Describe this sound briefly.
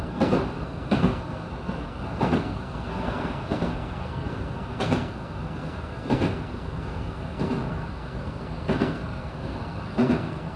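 Electric commuter train running at steady speed, heard from inside the front car.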